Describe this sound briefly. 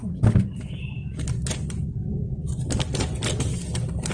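Kitchen handling noises while fish are scored and seasoned by hand.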